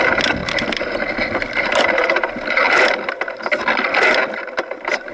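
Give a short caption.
Mountain bike riding over a rough dry dirt trail, heard from the handlebars: a steady rush of tyre noise with dense rattling clicks from the bike jolting over the ground.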